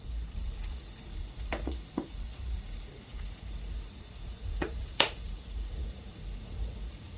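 Churro dough frying in hot oil in a pan with a soft steady sizzle. A few short clicks break in, the sharpest about four and a half seconds in.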